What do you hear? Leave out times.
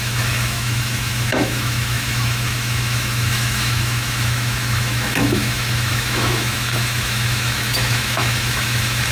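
Pork rib pieces and chopped garlic sizzling as they sear in a nonstick frying pan, a steady hiss. A few sharp clicks sound over it.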